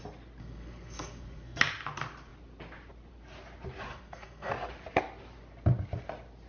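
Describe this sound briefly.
Stainless steel kitchen utensils (ladles, tongs, whisk, mesh strainer) clinking and clattering as they are picked up and set down in a drawer organizer tray.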